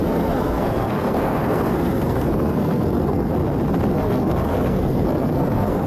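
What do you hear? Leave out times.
Wind buffeting the microphone on a moving motorcycle, a steady rushing noise with the motorcycle's running and road noise underneath.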